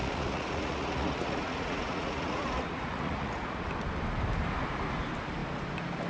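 Steady outdoor traffic noise, with a slight change in character about two and a half seconds in.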